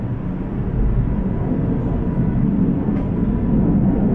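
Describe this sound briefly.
Steady running noise inside a KTM Class 92 electric multiple unit in motion: a continuous low rumble of the wheels on the track that swells and eases slightly, with a faint steady tone and occasional small clicks.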